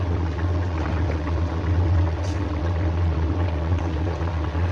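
Aloo puri deep-frying in hot oil in a kadai, the oil sizzling and crackling steadily, over a steady low hum.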